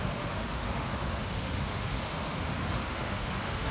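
Steady road traffic noise: a low rumble under an even hiss, with no single event standing out.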